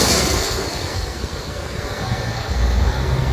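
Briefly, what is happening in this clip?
Jet airliner on landing approach passing low overhead.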